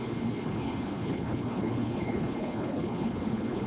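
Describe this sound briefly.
JR Kyushu 885 series electric express train running slowly as it pulls into a platform: a steady rumble of its running gear and motors.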